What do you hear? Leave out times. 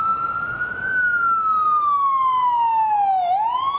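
Loud emergency vehicle siren: a few short yelps.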